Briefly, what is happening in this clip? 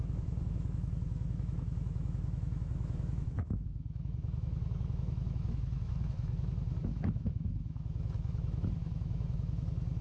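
A motor vehicle's engine running steadily under a wash of wind or road noise. The level dips briefly.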